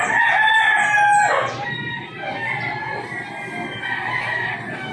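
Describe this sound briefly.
A rooster crowing.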